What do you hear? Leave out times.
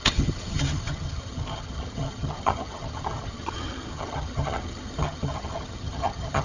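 Things handled and set down on a tabletop.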